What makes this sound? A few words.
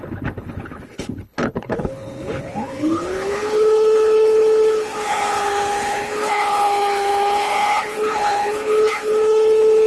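router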